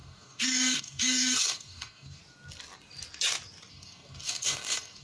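Two short, loud buzzes of steady pitch, about half a second apart, a little under half a second in. After them, clear plastic banknote sleeves crinkle as they are handled.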